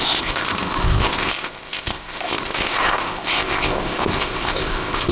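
Footsteps on a muddy, leaf-covered woodland path: an irregular run of crunches, clicks and knocks as someone walks with the camera swinging.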